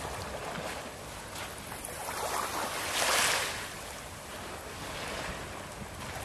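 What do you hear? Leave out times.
Small waves washing up on a sandy shore.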